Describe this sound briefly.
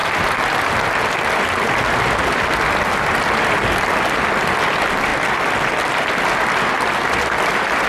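Concert audience applauding.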